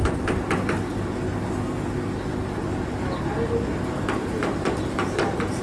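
Long-tailed meadowlark pecking at a car's roof: two quick runs of about five sharp beak taps each, one at the start and one about four seconds in, over a steady low background rumble.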